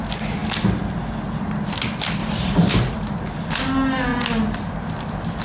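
Plastic 3x3 Rubik's cube layers being turned quickly by hand, giving irregular sharp clicks and clacks a few times a second during a speed-solve. A brief pitched sound, gliding slightly down, comes about three and a half seconds in.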